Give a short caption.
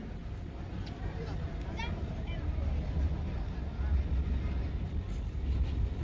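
Busy city street ambience: a steady low rumble of road traffic, with scattered voices of passers-by.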